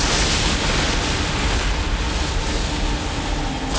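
Long, loud rumbling roar of a large explosion's blast wave, a dense rush of noise strongest in the deep lows, its hiss thinning out near the end.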